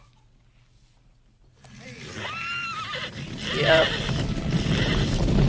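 A horse whinnying from a film soundtrack, a long arching call about two seconds in, after a near-silent start. A herd's galloping hooves build to a rising rumble beneath it and cut off suddenly at the end.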